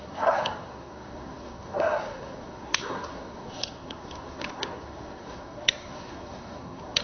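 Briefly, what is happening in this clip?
Hands working plastic wiring-loom clips and connectors over a diesel engine: scattered sharp plastic clicks and taps.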